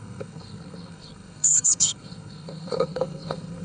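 Nestling birds in a nest box give a brief burst of shrill, rapid high-pitched chirps about halfway through, typical of begging while an adult is at the nest. A few light scratches and taps of claws on the wooden box follow, over a faint steady hum.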